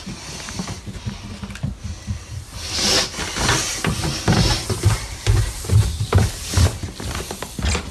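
Irregular soft thumps and patter of footsteps on a hardwood floor, mixed with scuffs, denser from about halfway through.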